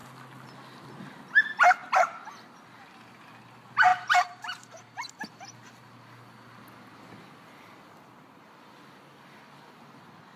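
Dog yipping: three short high yelps about one and a half seconds in, two more a couple of seconds later, then a few fainter whimpers.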